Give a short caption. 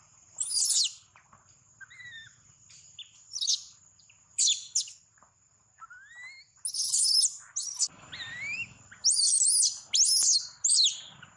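Baby macaque screaming in distress.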